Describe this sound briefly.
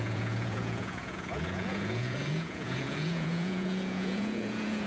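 A 4x4's engine revving hard under load as the vehicle climbs a steep mud slope.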